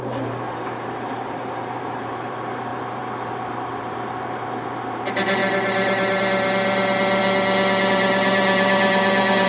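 Metal lathe running with a steady hum. About five seconds in, a parting tool cuts into a spinning brass bar, parting off a gear blank: a steady, ringing multi-tone whine that grows gradually louder as the cut deepens.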